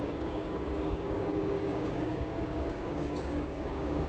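Passenger elevator car travelling between floors with its doors closed: a steady low hum of the ride, with a faint thin whine in the middle.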